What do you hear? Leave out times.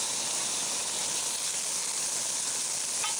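Diced ham, onions and chanterelle mushrooms frying in a hot skillet: a steady sizzle that holds throughout.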